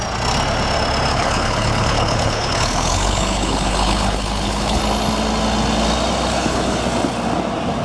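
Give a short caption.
John Deere 310J backhoe loader's diesel engine running as the machine moves, its pitch rising and falling.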